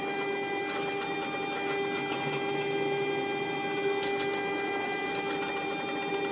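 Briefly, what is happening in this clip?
Steady electrical hum from the powered test rig of a Sperry AD-300C attitude director indicator and its synchro transmitters, with a few faint clicks scattered through it.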